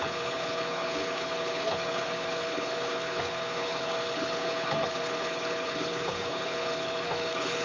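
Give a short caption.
Homemade 3D printer running a slow print: its stepper motors hold a steady whine at two pitches, with faint scattered ticks.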